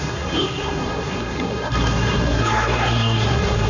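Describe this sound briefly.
Street traffic with vehicle horns tooting several times at different pitches over a steady engine rumble.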